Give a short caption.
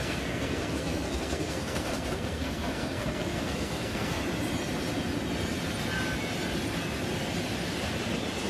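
A train rolling past close by: a steady rumble of wheels on rail with a clickety-clack over the rail joints, and a faint wheel squeal sliding in pitch now and then.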